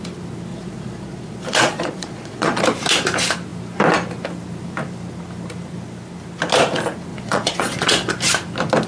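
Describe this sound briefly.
Spring-loaded desoldering pump snapping as it is fired at the solder joints of a power MOSFET's legs, with clusters of lighter clicks and clatter from cocking the pump and handling the tools.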